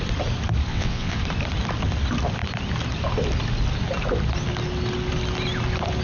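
Rain falling on an aluminium dinghy and the water around it, with many scattered sharp ticks of drops over a steady low rumble. A faint steady hum comes in about two-thirds of the way through.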